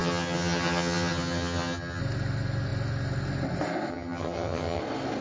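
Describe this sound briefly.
Heavy construction machinery engine running steadily, a loud drone with a few fixed tones in it, changing abruptly a few times.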